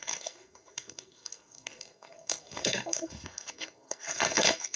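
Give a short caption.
Paper being handled and cut with scissors.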